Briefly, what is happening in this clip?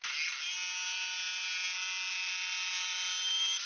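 Jigsaw cutting small hinge notches into a thin wooden trim strip.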